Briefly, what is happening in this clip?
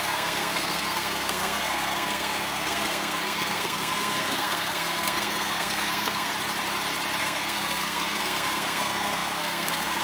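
Small single-cylinder gasoline engine running steadily, spinning a homemade screw-cone log splitter through a belt and pulley with no log on the cone, so the engine is unloaded.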